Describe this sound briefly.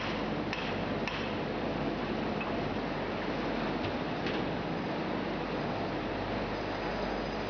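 Small screw oil press and mill machinery running steadily.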